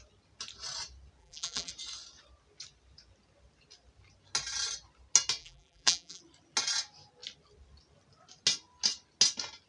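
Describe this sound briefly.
Steel spoons clinking and scraping on a stainless steel plate as pasta is eaten, in irregular clusters of sharp clicks and short scrapes, with sounds of chewing.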